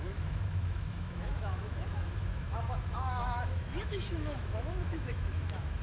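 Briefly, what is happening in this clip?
Steady low outdoor rumble.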